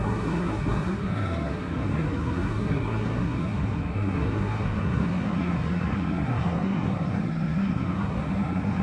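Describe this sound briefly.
Quad ATV engines running hard in thick mud, the pitch climbing and falling over and over as the throttle is worked.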